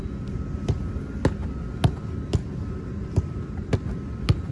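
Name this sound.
football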